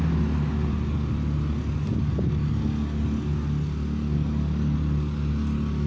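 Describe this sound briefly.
Steady low hum of a motor vehicle engine running.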